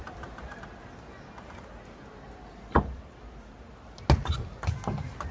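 Table tennis ball clicking off the rackets and the table: a single sharp click about three seconds in, then a quick, irregular run of clicks as a rally gets going.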